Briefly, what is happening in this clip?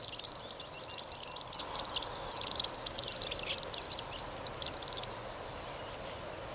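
Common grasshopper warbler reeling.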